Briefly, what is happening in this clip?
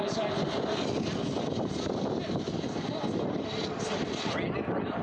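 A pack of NASCAR Xfinity Series stock cars with V8 engines passing at full race speed.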